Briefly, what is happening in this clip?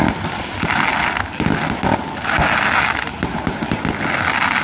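Fireworks display.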